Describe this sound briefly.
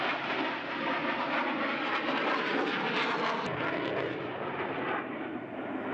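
Polish Air Force MiG-29 fighter's twin RD-33 turbofan jet engines, loud and continuous as the jet manoeuvres overhead, its tone slowly sweeping up and down as it passes.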